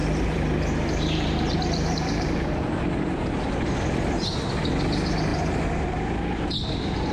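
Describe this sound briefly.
Go-kart engine running hard, heard close up from the driver's seat, its pitch dropping off and picking up again as the kart goes through the corners. Short high squeals, several times, as the tyres slide on the smooth track floor in the turns.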